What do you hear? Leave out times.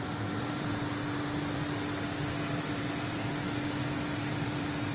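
A commercial cold room's 7 HP R22 refrigeration condensing unit running steadily, compressor and fan, freshly charged and pulling the room down toward its 0 °C cut-out.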